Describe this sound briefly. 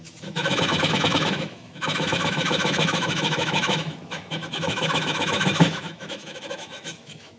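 Utility knife blade shaving a locust-wood hammer handle: a series of scraping strokes with short pauses between them, faint for most of the stretch.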